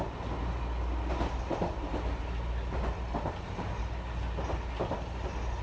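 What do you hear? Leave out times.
Chikuho Electric Railway 3000-series car running at speed, its nose-suspended (tsurikake) traction motors growling, heard from inside the car through open windows, with wheels clicking over the rail joints.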